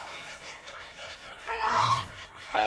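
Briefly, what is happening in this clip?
Flamingo honking calls.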